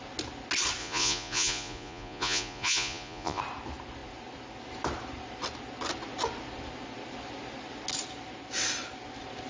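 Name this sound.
plastic scraping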